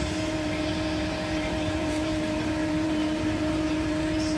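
A steady motor drone with a constant low pitch, with brief rustles of plastic snack packets being handled about two seconds in and near the end.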